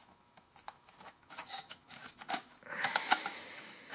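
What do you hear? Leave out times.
A stamped sheet-metal DIN sleeve being slid and worked onto a car stereo receiver's metal chassis: irregular metal clicks and taps.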